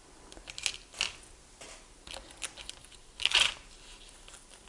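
A few brief crinkles and clicks of a clear plastic seed tray and a plant label being handled, the loudest about three and a half seconds in.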